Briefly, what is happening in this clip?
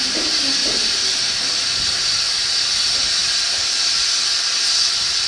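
Steady hiss from a Shinano Railway SR1-series electric train standing at the platform.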